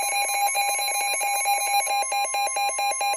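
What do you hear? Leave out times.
Midland NOAA weather radios sounding their warning alarm for a severe thunderstorm warning.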